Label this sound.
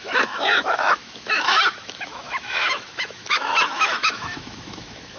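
parrots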